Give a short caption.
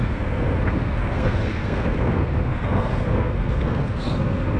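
Steady wind noise buffeting the microphone of a handlebar-mounted camera on a moving bicycle.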